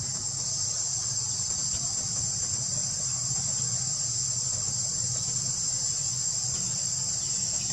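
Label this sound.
insects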